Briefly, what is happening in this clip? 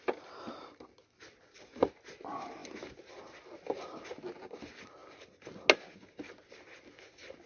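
Hand screwdriver turning out screws from a vacuum cleaner's plastic housing: scattered small clicks, scrapes and knocks of tool on plastic.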